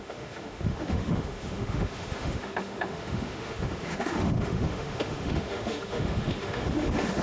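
Wind buffeting the microphone on a boat at sea, in uneven gusts, over a faint steady boat-engine hum and the slosh of choppy water.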